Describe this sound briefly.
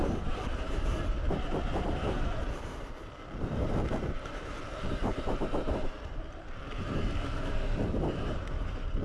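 Electric dirt bike ridden over whoops on a dirt track.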